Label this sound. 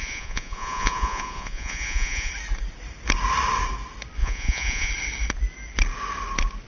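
breathing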